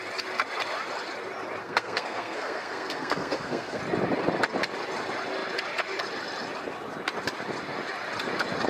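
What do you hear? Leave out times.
Narrow-gauge electric tram running along the track: a steady rolling rumble of wheels on rail, with sharp irregular clicks and a few brief swells in the noise.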